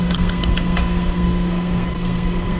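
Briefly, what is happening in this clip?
Computer mouse clicking, a scattered series of short, sharp clicks at irregular intervals, over a steady low electrical hum.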